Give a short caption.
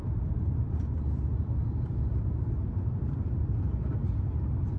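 Steady low cabin noise inside an Airbus A350-900 on approach: engine and airflow noise from its Rolls-Royce Trent XWB engines, heard from a window seat.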